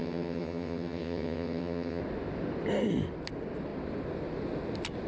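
Steady rushing noise of wind and fast-flowing water. About halfway through comes a short swishing sound that falls in pitch, followed by two sharp clicks.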